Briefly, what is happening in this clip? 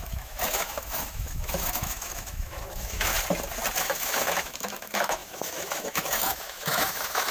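Hand tools digging wet volcanic sand and gravel: a hoe and a shovel biting and scraping into gritty sand and stones in irregular crunching strokes, with sand and rocks dropped into metal wheelbarrows.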